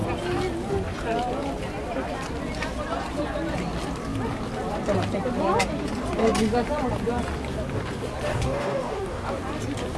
Soundscapes > Urban
Calpe Market 3
spanish, street, people, market, chatter, voices, field-recording, Tascam-DR-40X